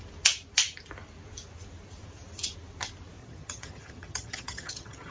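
An SD card's plastic packaging being worked open by hand, giving sharp plastic clicks and crackles: two loud ones near the start, then scattered lighter clicks with a quick run of them a little past the middle.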